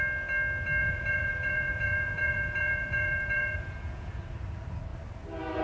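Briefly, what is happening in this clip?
Diesel freight locomotives rumbling as they pull a heavy train upgrade.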